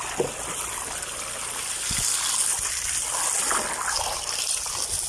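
Water pouring from a PVC pipe outlet into a plastic drum, a steady splashing pour as the drum fills nearly to the brim.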